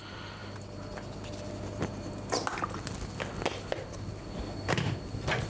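Kitchen handling: a run of sharp clicks and knocks starting about two seconds in, as the olive-oil bottle is set down on the counter and things on the tray are touched. A low steady hum runs underneath.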